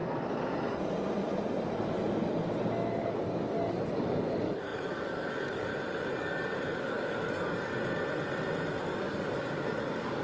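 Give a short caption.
Remote-controlled model vehicles running: a steady mechanical whine of electric motors and gears over a noisy bed.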